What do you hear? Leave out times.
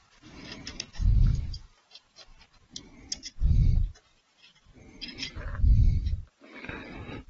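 Small scattered clicks and taps of a screwdriver and bracket hardware on aluminium rails during hand assembly.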